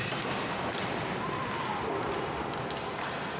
Av. Santos Costa, Pedroso, Portugal - hockey warm-up
stereo recording using an H4 zoom recorder, made inside a hockey rink, during the warm-up period.